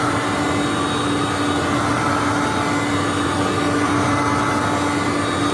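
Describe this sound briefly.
2004 Hoover Conquest C1800 upright vacuum cleaner running steadily while pushed back and forth over carpet: a constant motor hum under a rush of air that swells and eases with each push-and-pull stroke.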